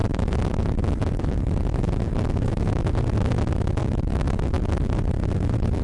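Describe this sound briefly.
Bell UH-1 Huey helicopter in flight, heard from inside the cockpit: loud, steady rotor and gas-turbine noise with a deep drone from the main rotor.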